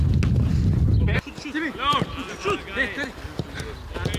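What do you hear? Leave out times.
A football being kicked on a grass training pitch, several sharp thuds of boot on ball among players' shouts.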